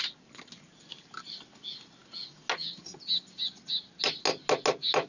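A small hammer tapping a fired brick down into its mortar bed: a quick run of about ten sharp taps starting a little past three and a half seconds in, after a few scattered knocks. Faint bird chirps underneath.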